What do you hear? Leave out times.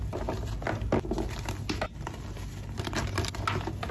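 Reformed gym chalk bars squeezed and crumbled in bare hands: a continuous run of dry, irregular crunching and crackling as the blocks break into powder.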